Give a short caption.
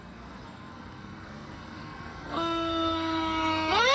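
Fire engine siren.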